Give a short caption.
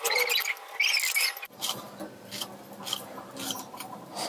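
A hand-held julienne peeler scraping and shredding a bottle gourd into strips.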